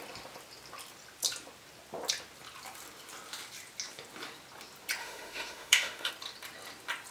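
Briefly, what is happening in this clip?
Close-up eating sounds of a fried chicken wing dipped in sauce: scattered wet lip smacks and chewing clicks.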